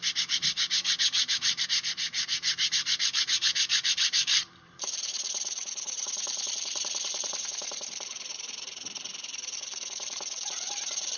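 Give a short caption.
Hand sanding a hardwood propeller blade with a worn piece of 60-grit sandpaper.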